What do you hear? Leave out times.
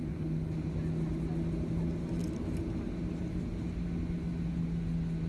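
Cabin noise of a Boeing 737-700 taxiing, heard from inside by a window over the wing.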